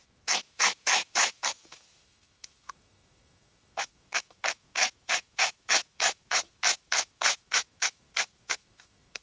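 Hairbrush bristles stroking through a vintage Barbie doll's hair in quick, scratchy strokes. There are five strokes, a pause of about two seconds, then a steady run of about three strokes a second.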